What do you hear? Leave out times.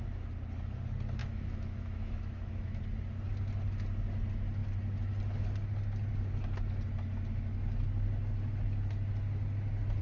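Steady low drone of a car's engine and road noise, heard from inside the moving car, with scattered faint clicks and rattles.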